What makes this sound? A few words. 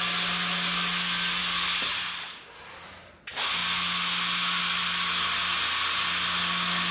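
line boring machine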